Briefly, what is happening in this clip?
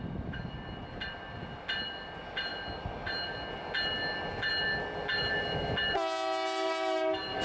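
BNSF diesel locomotive approaching and passing.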